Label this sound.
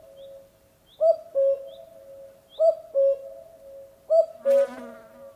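cuckoo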